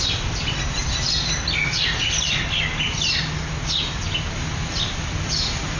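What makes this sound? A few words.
bird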